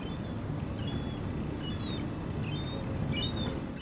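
Outdoor background noise, a steady low rumble, with many faint, short, high bird chirps scattered through it.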